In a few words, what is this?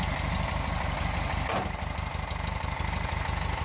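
van engine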